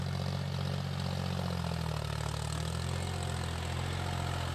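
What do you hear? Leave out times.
John Deere 5045 D tractor's three-cylinder diesel engine running under load while pulling a cultivator through wet, muddy soil. Its pitch rises and falls a few times, and the sound breaks off briefly several times.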